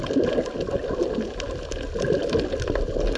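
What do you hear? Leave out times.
Underwater ambience picked up by a camera in its housing on the reef floor: a muffled, steady water rush with a constant crackle of faint clicks, swelling a little now and then.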